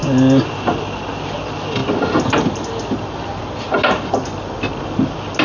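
Scattered knocks and clatter of small wooden offcuts and hand tools being picked up and put down while packing up. There are a handful of sharp knocks, the loudest about three and a half seconds in and another near the end.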